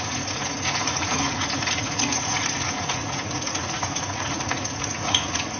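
Soya chaap pieces shallow-frying in hot oil in a kadhai, a steady sizzle full of fine crackles, with a few light taps as a perforated metal spatula turns them.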